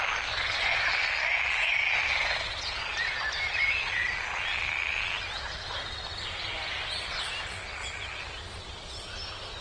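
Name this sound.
animal chorus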